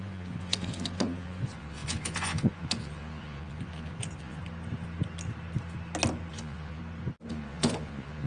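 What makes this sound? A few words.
repair tools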